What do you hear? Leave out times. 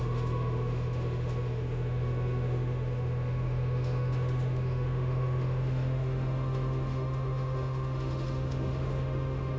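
Cummins ISL six-cylinder diesel of a 2007 New Flyer D40LFR transit bus running under way, heard from inside the cabin. It makes a steady low drone, with a thin whine that rises slowly in pitch as the bus gathers speed.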